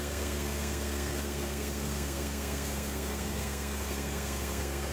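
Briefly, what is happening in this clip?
Large vertical band sawmill running steadily, a deep even machine hum with a regular low pulsing throughout.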